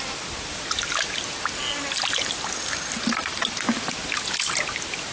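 Hands splashing and squelching through shallow muddy water, in short irregular splashes that come more often from about two seconds in.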